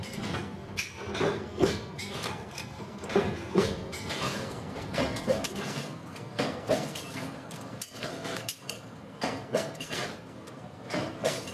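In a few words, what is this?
steel discs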